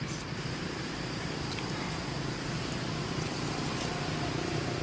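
Steady low background hum and rumble, with a faint high tick about a third of a second in.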